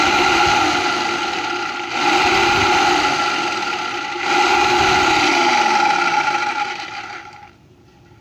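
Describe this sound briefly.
Electric jigsaw running free with no workpiece.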